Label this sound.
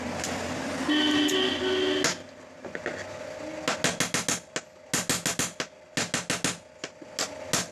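metal parts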